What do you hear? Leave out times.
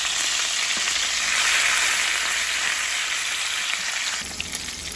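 Whole kole fish frying in butter and olive oil in a stainless steel pan.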